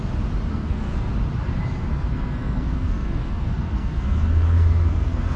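Steady low rumble of outdoor background noise, swelling louder about four seconds in and easing off just before the end.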